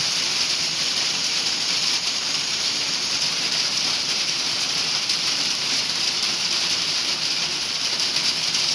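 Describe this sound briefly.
Steady rain shower falling, a continuous even hiss of drops.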